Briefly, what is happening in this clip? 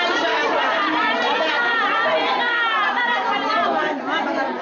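Many women's voices overlapping in a crowded room, one of them amplified through a handheld microphone. The sound is loud and continuous, with no pauses.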